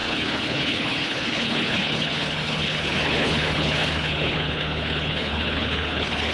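Automatic drive-through bus wash running as a bus enters: a steady rushing hiss from the wash, with a low steady hum underneath.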